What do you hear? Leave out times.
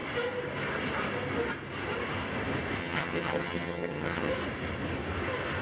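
Loaded CSX coal hopper cars rolling past at close range. The steel wheels clatter steadily over the rail, with a thin high wheel squeal coming and going.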